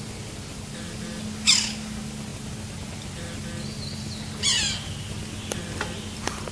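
A bird gives two quick, sharp descending calls about three seconds apart, over a low steady hum.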